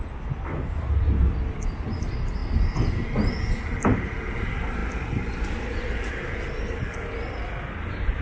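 Street noise: a low rumble of passing vehicles with a few sharp knocks and clatters.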